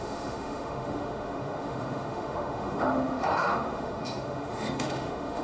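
A few light metallic clinks and scrapes of a steel spud wrench and pipe wrench being handled and drawn out of a radiator's brass valve spud. The main cluster comes about halfway in, with a couple of lighter ticks after it.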